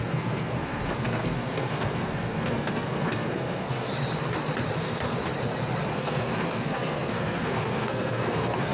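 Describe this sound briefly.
Miniature railway train running along 7¼ in gauge track, heard from on board: a steady rumble and clatter of wheels on rail.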